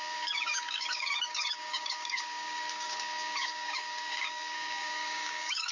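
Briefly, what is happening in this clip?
Hand ratchet and socket clicking in several quick runs as screws are driven back in to fasten a grille, over a steady hum.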